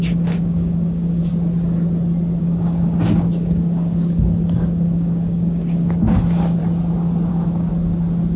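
Steady low hum, with a soft knock about three seconds in and a louder thump about six seconds in, as a cat shifts in a cardboard shoebox and jumps out of it onto the floor.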